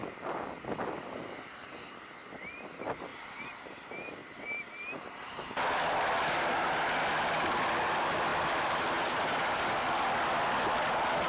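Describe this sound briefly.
Uneven rushes of wind and machinery noise, swelling and fading.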